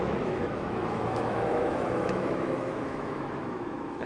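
Winnipeg Transit bus driving past, a steady engine and road noise that slowly fades toward the end.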